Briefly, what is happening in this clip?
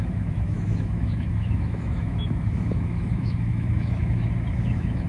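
Steady low hum of an idling engine, with a few faint high chirps over it.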